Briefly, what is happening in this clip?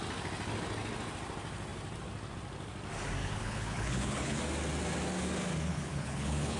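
Engines of river boats running as they motor past, with the rush of water from their wakes.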